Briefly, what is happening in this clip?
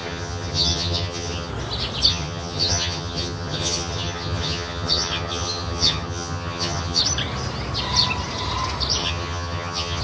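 Birds chirping.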